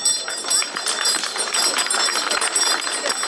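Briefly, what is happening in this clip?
Small handbell rung continuously, a steady high jingling ringing over crowd noise: the ceremonial first bell of the school year.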